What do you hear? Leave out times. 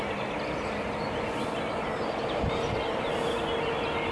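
Steady outdoor background noise over a town below.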